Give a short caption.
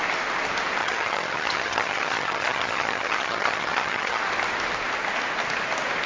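Large concert-hall audience applauding.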